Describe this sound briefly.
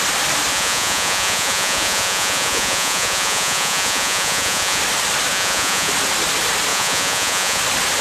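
Small artificial waterfall running steadily: an even rush of water spilling over rocks.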